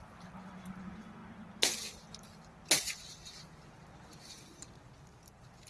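Two sharp cracks about a second apart: a small green tree branch, already cut into with a knife, being snapped off.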